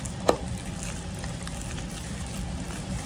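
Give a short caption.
Whisk stirring dry flour into wet mashed-banana batter in a plastic container: soft wet squishing and scraping.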